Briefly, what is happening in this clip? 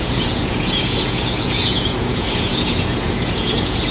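Outdoor chorus of small birds chirping high and continuously.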